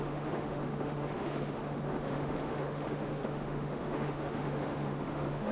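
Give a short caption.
Wind noise on the microphone of a camera mounted on the roof of a moving car, over steady road and tyre noise with a constant low drone, the whole turned well down.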